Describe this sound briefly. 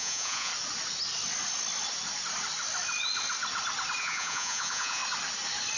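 Forest ambience: birds calling, with rising whistled notes, repeated trills and chirps, over a steady high-pitched insect drone.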